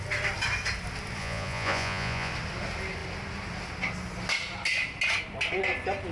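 Metal spatula scraping and clanking against an iron wok while stir-frying noodles, over steady stove and frying noise. A few knocks come about half a second in, and a quicker run of clanks comes near the end.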